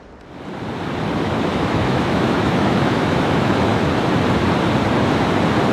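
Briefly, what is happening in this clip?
Rapids of a fast mountain river, rushing steadily over boulders.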